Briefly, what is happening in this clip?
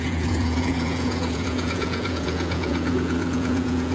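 Kubota DC-105X combine harvester running under load as it cuts rice, its diesel engine giving a steady low hum with a fast mechanical rattle on top.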